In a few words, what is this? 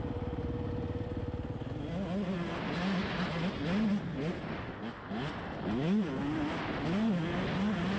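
dirt bike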